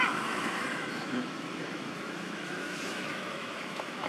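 Steady background noise like distant road traffic, with one short, high, arched squeak about a quarter second in.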